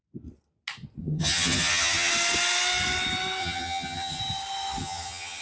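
Max Pro corded electric drill triggered on about a second in, spinning up to speed with a rising whine and then running steadily with nothing in the chuck, before being released and winding down at the very end: a no-load test run showing the stored drill still works. A short click comes just before it starts.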